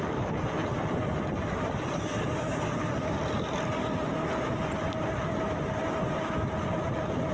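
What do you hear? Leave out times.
Motor scooter riding at cruising speed, recorded from the rider's seat: a steady engine drone under wind and road noise.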